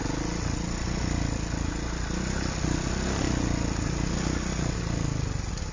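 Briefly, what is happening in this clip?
Trials motorcycle engine running at low to moderate revs, its note rising and falling with the throttle as the bike rides down a rough dirt forest trail.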